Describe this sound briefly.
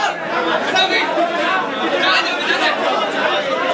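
A dense crowd of men talking and calling out all at once, many voices overlapping with no single speaker standing out.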